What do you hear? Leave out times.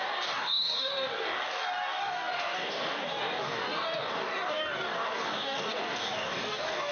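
Basketball bouncing on a gym floor amid indistinct chatter from players and spectators, echoing in a large hall.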